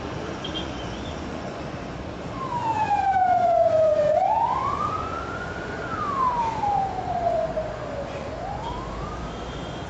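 An emergency vehicle's siren wailing in slow sweeps, starting about two seconds in: falling, rising, falling and rising again, loudest on its first fall, over a steady background of road traffic noise.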